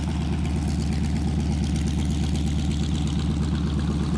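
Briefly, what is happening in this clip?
North American SNJ Texan trainer's radial engine running at low power as the aircraft taxis past.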